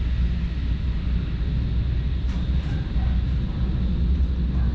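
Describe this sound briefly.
Steady low rumble of a passenger train running at speed, heard inside the carriage, with a few light clicks now and then.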